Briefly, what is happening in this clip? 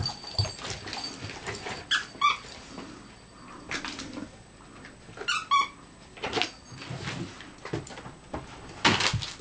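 Border collie chewing a squeaky toy.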